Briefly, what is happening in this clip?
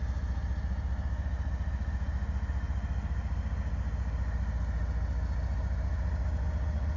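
Diesel locomotive engine running steadily, a loud low rumble with a fast, even pulse.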